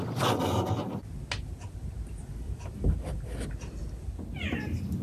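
A near-quiet room with a few soft taps and rustles as the needle, thread and fabric are handled. About four and a half seconds in there is a faint, short, rising animal cry.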